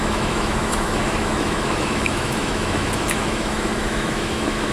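Steady background room hum with a few faint, small clicks.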